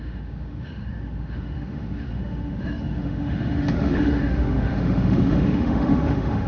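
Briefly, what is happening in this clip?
Norfolk Southern freight train with GE diesel-electric locomotives approaching and passing at speed.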